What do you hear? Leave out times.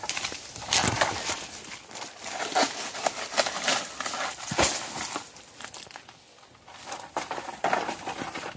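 Footsteps through grass and dry fallen coconut fronds, with palm leaves brushing and rustling as people push through them, and scattered irregular cracks and knocks.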